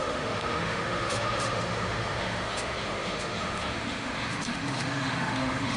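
A kitchen knife cutting broccoli florets off the head on a wooden board, giving a few short sharp clicks several times. Under it is a steady low hum, with a run of faint repeated bird chirps in the middle.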